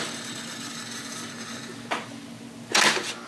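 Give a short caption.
Mechanical clicks from the joystick transport lever of a Tandberg 3000X reel-to-reel tape deck as playback is stopped and the transport is switched toward rewind.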